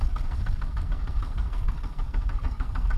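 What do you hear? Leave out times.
Kubota ZT140 walk-behind tractor's single-cylinder diesel engine running with a fast, knocking chug as it drives through wet rice stubble and mud.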